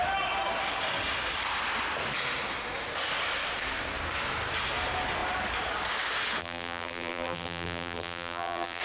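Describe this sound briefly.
Ice hockey game sounds: repeated sharp cracks and thuds of sticks, puck and bodies against the boards over the scrape of skates on ice.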